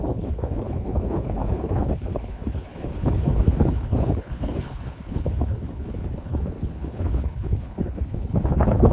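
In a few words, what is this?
wind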